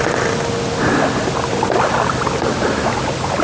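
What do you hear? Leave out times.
Steady wash of a shallow, rocky small river, with a few brief sharp ticks spread through it.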